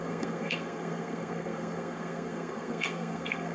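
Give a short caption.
Keys on a grandMA2 lighting console pressed by hand.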